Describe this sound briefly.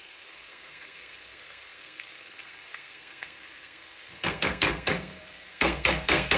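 Salsa simmering in a frying pan with a steady, soft sizzle.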